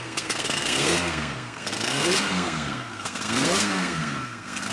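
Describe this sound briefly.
Yamaha TZ350 two-stroke twin racing engine running and being revved in short throttle blips. A few blips.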